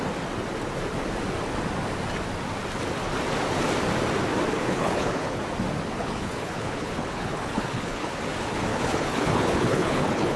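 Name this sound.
ocean waves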